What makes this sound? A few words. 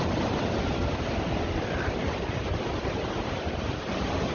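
ocean waves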